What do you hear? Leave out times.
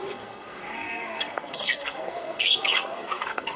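Budgerigars chirping and warbling in a flock, with short sharp calls scattered through and a few louder squeaks, plus brief wing flutters.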